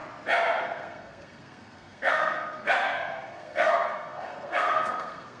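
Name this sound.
dog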